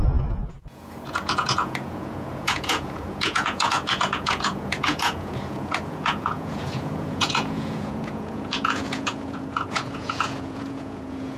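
Typing on a computer keyboard: irregular runs of sharp key clicks with short pauses between them. It opens with a low rumble that cuts off about half a second in.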